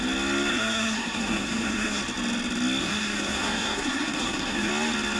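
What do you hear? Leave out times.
Dirt bike engine being ridden on a trail.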